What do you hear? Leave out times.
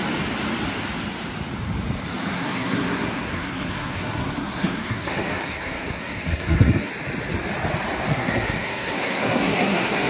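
Sea surf breaking and washing up a sandy beach, a steady rush that swells and eases with each wave. A few low rumbles of wind on the microphone.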